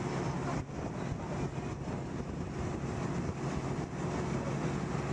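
Amphibious DUKW tour vehicle's engine running steadily as it drives along a city street, heard from on board as a steady low hum mixed with road noise.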